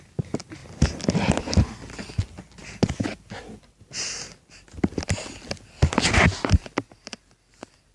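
Irregular rustling, bumps and knocks of a phone being handled close to its microphone, with louder clusters about a second in and again near the end.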